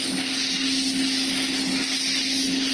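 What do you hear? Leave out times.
Bagnall saddle-tank steam locomotive starting a train, with a steady hiss of steam from its open cylinder drain cocks and a steady low tone underneath.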